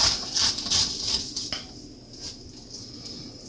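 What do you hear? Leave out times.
A kitchen knife slicing through pineapple on a plastic cutting board: irregular crisp crunching and scraping strokes as the blade cuts out the hard core at an angle.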